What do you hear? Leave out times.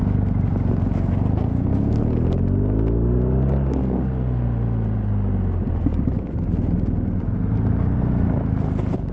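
Adventure motorcycle engine running under way, its pitch rising and falling with throttle and gear changes.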